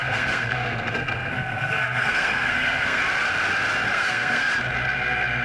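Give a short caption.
Monster truck engine running loud, its revs rising and easing, with a steady high whine over it.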